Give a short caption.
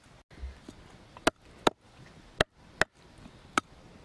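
Cleaver chopping raw meat and bone on a wooden log chopping block.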